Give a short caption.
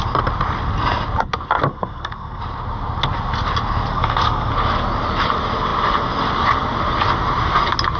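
Steady wind rumble on the microphone, with scattered sharp clicks and metal clinks of hand tools being handled in a plastic toolbox.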